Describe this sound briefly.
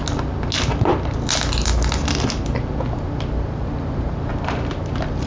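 A small pry tool scraping, clicking and clacking against the inside of a smartphone as a glued-in battery is forced out.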